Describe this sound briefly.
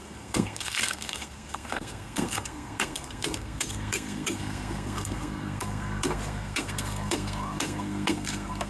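A cleaver chopping into the husk of a green young coconut on a wooden board.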